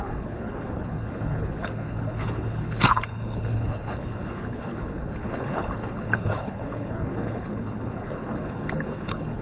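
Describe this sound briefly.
Seawater sloshing and lapping around a camera held at the surface, with small splashes and knocks.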